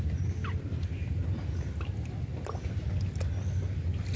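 A hand sloshing and squelching through shallow muddy water among grass, with small scattered splashes and clicks and one sharper click about two and a half seconds in.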